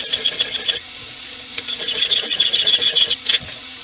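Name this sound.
metal scraping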